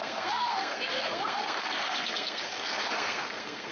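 Shallow, muddy lake water sloshing and trickling around a person wading and pushing a landing net through it.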